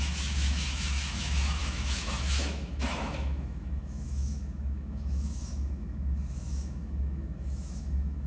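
A whiteboard eraser rubs across the board in quick strokes for about three seconds and stops. After a short pause, a marker scratches out a series of short strokes, about one a second, as lines are ruled on the whiteboard. A steady low electrical hum runs underneath.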